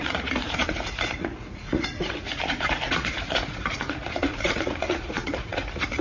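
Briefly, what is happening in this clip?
Wire whisk beating and scraping against a stainless steel bowl, mixing cocoa powder and flour into a wet egg yolk batter: a rapid, continuous clatter with a few brief pauses.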